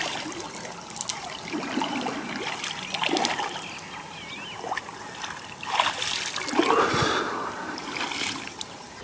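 Lake water sloshing, trickling and lightly splashing around the legs of people wading knee-deep, in small irregular bursts.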